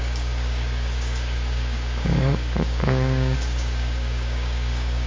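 Steady low electrical hum with a few faint mouse clicks, and a man's short wordless hum of thought in the middle.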